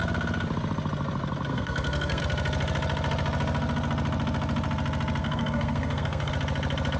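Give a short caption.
Two-wheel walking tractor's single-cylinder diesel engine running under load with a knocking beat as it pulls a loaded rice trailer through mud.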